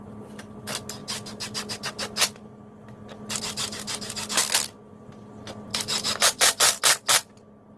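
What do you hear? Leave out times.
Cordless impact wrench running in several short bursts of rapid hammering, driving in the bolts that fasten a new power steering pump to its bracket.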